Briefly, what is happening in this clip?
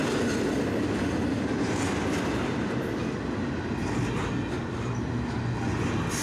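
Double-stack container well cars rolling past at close range.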